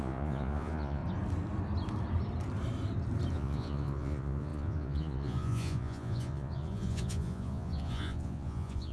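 A soapy sponge wiping over a wet car's door and rear wheel arch, with scattered light ticks over a steady low rumble.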